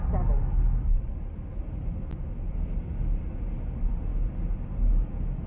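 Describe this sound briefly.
Steady low road and engine rumble inside a car at highway speed.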